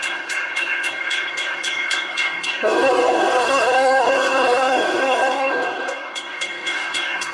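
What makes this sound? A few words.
train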